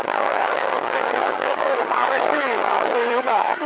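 Voice transmission received on a CB radio and heard through its speaker, talk running on without a pause while the incoming signal is strong.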